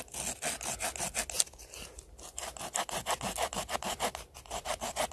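Leatherman Surge multitool's small wood-saw blade cutting a notch into a piece of wood, with quick, even back-and-forth rasping strokes.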